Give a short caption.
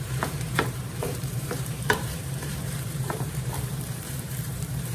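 Wooden spatula stirring fried rice in a nonstick frying pan, with irregular sharp knocks and scrapes of the spatula against the pan over a steady frying sizzle. A low steady hum runs underneath.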